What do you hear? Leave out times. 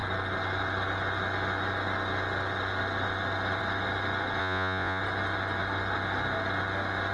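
Paramotor's two-stroke engine and propeller running steadily in cruise flight: an unbroken drone with a constant rush of air over the microphone.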